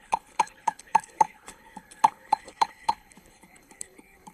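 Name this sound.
knocking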